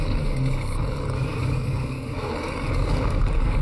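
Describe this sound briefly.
Action-film sound mix of a heavy dump truck's engine running hard at highway speed, with a dense road-and-wind rumble and a few sharp metallic knocks.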